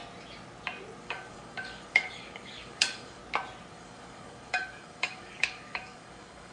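Wooden spoon knocking and scraping against an enamelled dish, pushing chopped tomato and onion off it: about a dozen sharp, irregular clinks, each with a brief ringing tone.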